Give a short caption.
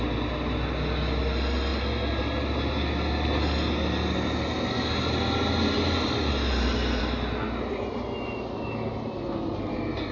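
NefAZ 5299 city bus under way, heard from inside: its Cummins ISBe diesel engine and Voith automatic gearbox running under a low road rumble, with whines that rise and fall in pitch as the bus speeds up and slows.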